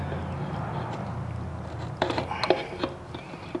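Small metal clicks and knocks as a clutch fork and throwout bearing are slid onto a manual transmission's input-shaft bearing retainer and lined up by hand, a cluster of them in the second half. A low hum fades out in the first second.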